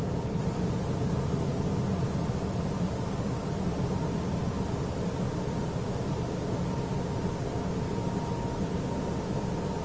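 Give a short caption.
Low, steady rumble of an approaching freight train.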